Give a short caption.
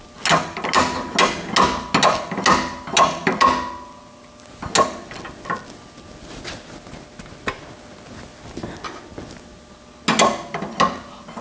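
Arbor press pressing quarter-inch pins into a 1/1000-inch press fit in pivot blocks.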